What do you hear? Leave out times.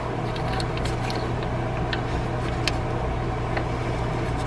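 Scattered light metallic clicks and ticks of a crank bolt and socket being turned by hand into a crankshaft pulley, over a steady low hum.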